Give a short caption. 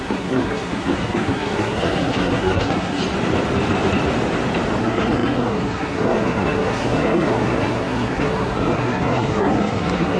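An R62A subway train on the 1 line pulling out of the station and picking up speed. Its wheels clack over the rail joints, and the motor whine rises as it accelerates.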